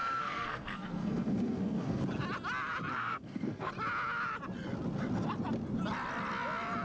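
Rollercoaster riders screaming in long held yells, several times with short breaks, over a steady rush of wind on the microphone and the rumble of the coaster train on the track.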